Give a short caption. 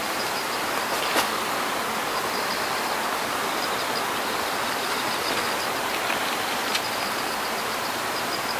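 Insects chirping in pulsed, high-pitched runs that come and go over a steady faint outdoor hiss, with a couple of brief sharp clicks.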